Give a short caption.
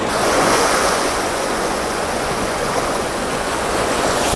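Sea waves washing against a rocky shore, a steady surf noise.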